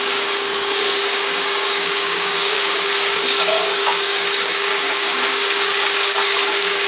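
Beef kababs shallow-frying in oil in a metal karahi: a soft, steady sizzle that grows slightly louder, with a faint steady hum beneath it.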